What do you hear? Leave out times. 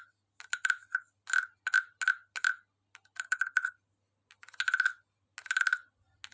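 A hand-carved hollow wooden croaking frog (frog guiro) being played by scraping its wooden stick along the ridged back. Each stroke gives a rasping, resonant croak.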